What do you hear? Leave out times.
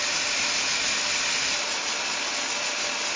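Bignami RCA M134 paper-converting machine running, paper strips feeding off reels over rollers: a steady mechanical hiss with a faint steady hum.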